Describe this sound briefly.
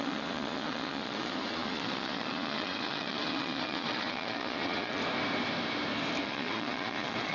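Boeing 747-400 jet engines running as the airliner touches down and rolls out along the runway.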